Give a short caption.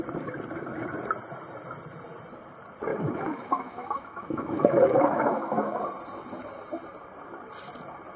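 Scuba breathing through a regulator, heard underwater.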